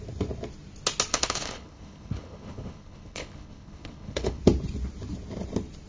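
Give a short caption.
Small metal screws and laptop display hinges clinking as they are handled and set down on a wooden desk, in about eight short scattered bursts of clicks with a brief metallic ring.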